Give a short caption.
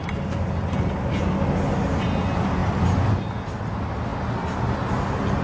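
2004 Cadillac Escalade's 6.0-litre Vortec V8 idling steadily.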